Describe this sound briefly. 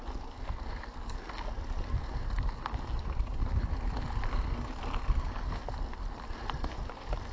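Mountain bike rolling over a dirt and gravel trail.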